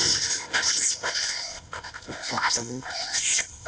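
Infant long-tailed macaque screaming in a rapid string of wavering, high-pitched cries, with two shrill shrieks, about a second in and at about three and a half seconds, while a larger macaque holds it down.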